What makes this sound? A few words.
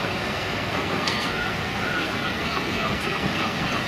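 ambience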